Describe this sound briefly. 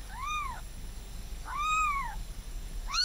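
Newborn kitten crying.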